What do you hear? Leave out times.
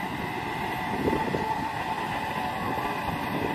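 Kobelco SK210LC-10 long-reach excavator working, its diesel engine and hydraulics running steadily with a constant whine. Wind buffets the microphone in uneven gusts over it.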